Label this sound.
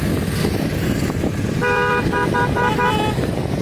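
vehicle convoy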